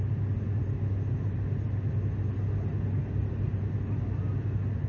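Airliner cabin noise in flight: the steady, low drone of the engines and rushing air heard inside the passenger cabin.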